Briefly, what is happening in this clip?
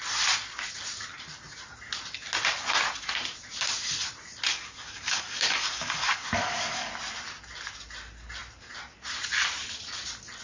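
A sheet of paper being folded and creased by hand: a series of short rustles and rubs as the sheet is turned and fingers press and slide along the folds.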